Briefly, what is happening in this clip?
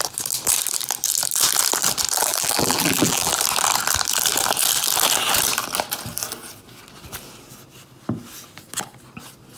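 Toy packaging being torn open.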